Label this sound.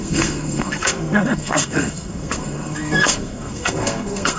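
puppy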